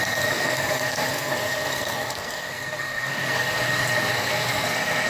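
Water running steadily and splashing onto a wet concrete floor, with a steady machine hum beneath it.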